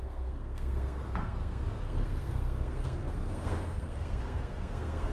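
Steady road traffic noise from the street: a continuous low rumble of passing vehicles.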